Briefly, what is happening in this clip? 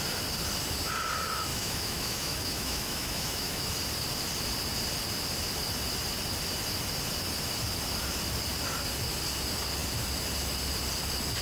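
Crickets and other night insects chirring steadily in a high, continuous trill.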